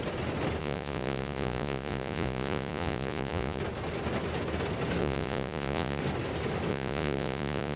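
Heavy rain drumming on a car's roof, heard from inside the car: a steady, dense patter of drops.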